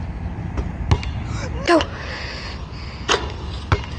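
A basketball striking the hoop and bouncing on an asphalt court: one sharp knock about a second in, the loudest, then two more bounces near the end.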